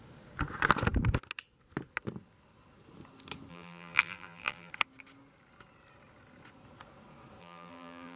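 Handling noise: a brief rustle about a second in, then about half a dozen sharp separate clicks over the next few seconds. After that only a faint steady outdoor background.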